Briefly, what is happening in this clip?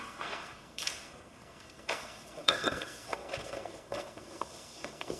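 Irregular knocks, taps and light clinks of a hand tool and parts being handled while an RV tail light is taken off its mounting.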